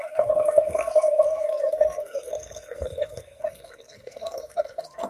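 Water draining off soaked rice from a tilted steel platter and trickling into a small aluminium pot, a steady pouring tone that grows fainter about halfway through, with scattered drips.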